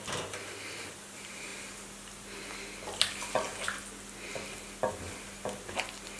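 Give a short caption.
Wet chicken wings being tossed and pressed in flour in a ceramic dish by hand: irregular soft knocks, taps against the dish and powdery rustling.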